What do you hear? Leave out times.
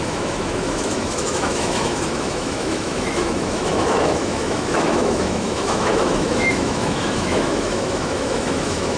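Steel wheels of coal wagons rolling over the rails in a steady rumble.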